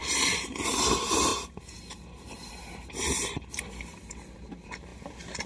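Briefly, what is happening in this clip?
Instant cup noodles being slurped and chewed, with chopsticks stirring and scraping in the paper cup.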